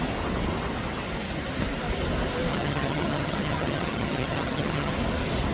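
Surf breaking and washing up a sandy beach: a steady rushing noise with a heavy low rumble.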